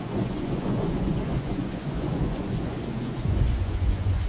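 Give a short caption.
Heavy rain pouring steadily onto corrugated metal roofing.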